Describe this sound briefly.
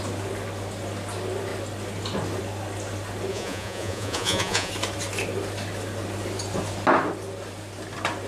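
Metal spoon and whisk clinking and scraping in a small saucepan while a butter and sour-cream (Schmand) sauce is stirred.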